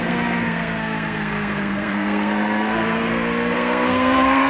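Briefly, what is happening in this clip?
Kawasaki ZXR400's inline-four engine running at high revs, heard onboard with air rushing past.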